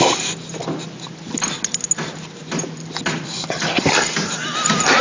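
Boxer dog sniffing and snuffling at close range as it noses and paws through grass, in short irregular bursts of rustling, with a sharp click about two seconds in and a brief high, wavering whine near the end.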